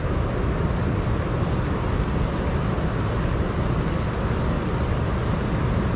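Steady rushing of water at a dam, a constant noise heavy in the low end.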